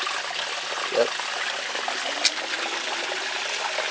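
Shallow creek water trickling steadily over gravel. A short voice sound comes about a second in.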